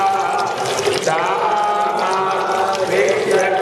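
Devotional chanting by voices in a worship ceremony, with long held notes that glide up and down and carry on without a break.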